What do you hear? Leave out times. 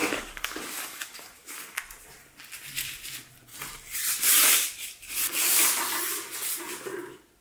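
Black fabric film changing bag rustling in several bursts as it is handled and closed up light-tight around a developing tank.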